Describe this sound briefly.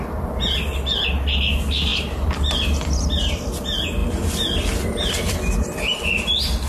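Small songbirds chirping and twittering continuously, many short high notes one after another, over a low steady rumble.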